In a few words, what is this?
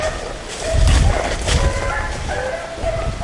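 dog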